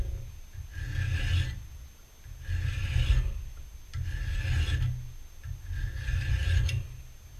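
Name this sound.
file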